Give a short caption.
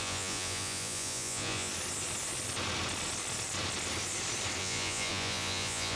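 Purpose-built last-making belt sanding machine running.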